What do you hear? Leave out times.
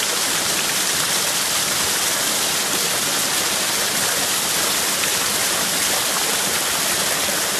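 Mountain creek rushing over and between boulders, a steady splashing flow of water.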